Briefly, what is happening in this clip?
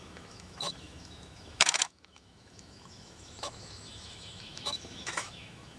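Camera shutters clicking, singly and in quick runs of two or three, at irregular intervals. Birds chirp faintly underneath.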